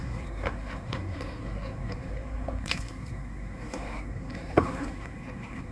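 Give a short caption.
Close-miked eating sounds: a person chewing and smacking spoonfuls of soft food.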